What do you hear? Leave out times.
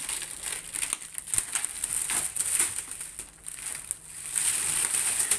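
Plastic wrap being pulled and crumpled off a new air cooler, with its cardboard packaging rustling: a continuous crinkling and crackling that rises and falls as the wrapping is handled.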